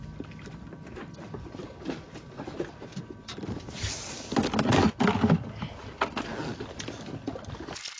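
Plastic buckets and a lid knocking and thumping on a boat deck as they are handled, in a cluster of loud knocks about halfway through, over a low background of wind and water.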